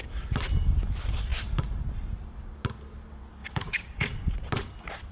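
Basketball being dribbled on an outdoor hard court: a series of sharp, irregularly spaced bounces.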